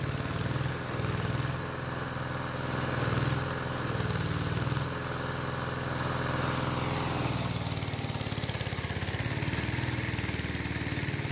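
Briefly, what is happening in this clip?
Small single-cylinder engine running steadily while it belt-drives a generator that powers an arc welder.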